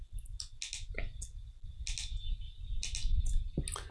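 Light clicks from a computer mouse, about a dozen at uneven intervals, several in quick pairs.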